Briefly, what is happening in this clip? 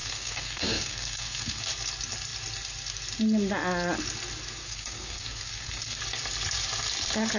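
Chopped onion, shiitake mushrooms and broccoli sizzling in hot oil in a nonstick pan while a wooden spatula stirs and scrapes them.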